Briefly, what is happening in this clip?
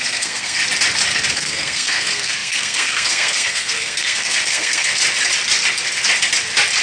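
Heavy rain mixed with small hail, under quarter size: a steady rush of rain with many sharp ticks of hailstones striking.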